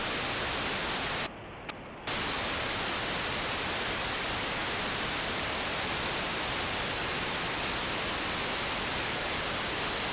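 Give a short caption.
FM-demodulated receiver hiss from an RTL-SDR tuned to BlueWalker-3's 437.5 MHz beacon.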